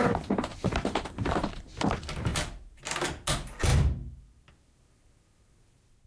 Small group of people leaving a room
A chair scrapes on the floor; three people walk to a door, then open it and close it again. Uses the following sound files:
footstep, feet, walk, leaving, room, footsteps, leave, scrape, close, door, chair, people, walking, steps, open